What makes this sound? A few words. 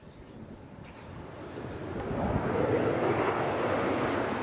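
jet aircraft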